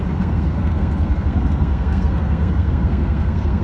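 Steady low hum of a car at rest, heard inside the cabin, with faint soft chewing of a burrito.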